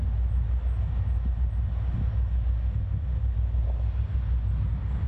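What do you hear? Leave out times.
A pair of EMD GP39-2 diesel-electric locomotives working a freight train: a steady low rumble of their turbocharged diesel engines.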